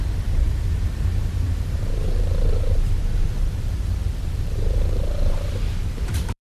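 Domestic cat purring steadily, the purr swelling every two to three seconds with its breathing. It cuts off suddenly near the end.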